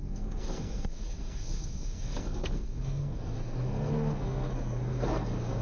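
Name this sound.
truck engine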